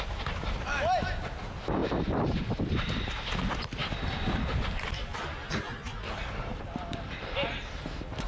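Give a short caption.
Players shouting to each other during a football match, heard from a camera strapped to a running player's head, over footfalls and a low wind rumble on the microphone.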